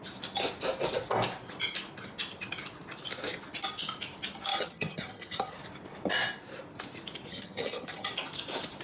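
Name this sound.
chopsticks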